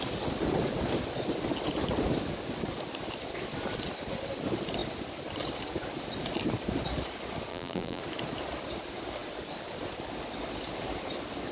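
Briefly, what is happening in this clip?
Wind buffeting an outdoor microphone.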